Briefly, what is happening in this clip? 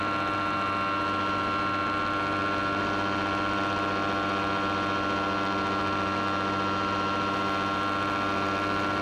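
Radio-controlled model plane's motor and propeller running steadily in flight, picked up by the camera on board.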